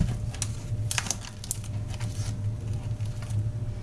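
Plastic film being pulled and torn off a supermarket meat tray: scattered crinkles and small ticks, over a low steady hum.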